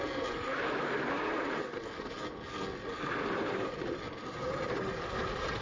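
QS Motor 2000 W mid-drive electric motor on a custom pit bike whining under way, its pitch rising and falling with the throttle, over the rolling noise of the tyres on a dirt trail.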